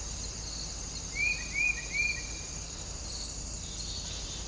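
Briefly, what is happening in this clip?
Steady chorus of crickets or bush-crickets.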